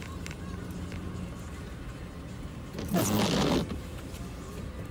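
Car driving, a steady low engine and road rumble heard from inside the cabin. About halfway through, one loud swish of the windshield wiper sweeping across the glass.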